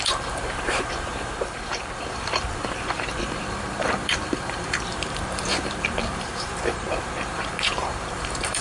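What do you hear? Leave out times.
Close-miked mouth sounds of a person eating pork adobo and rice by hand: chewing with irregular wet smacks and sharp clicks, over a steady low hum.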